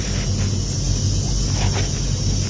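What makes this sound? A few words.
truck engine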